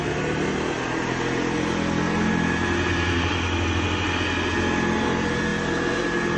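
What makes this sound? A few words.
vacuum cleaner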